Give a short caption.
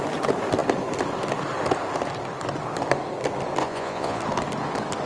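Model railway locomotives running on layout track: a steady mechanical running sound with dense, rapid clicking of wheels over the rails.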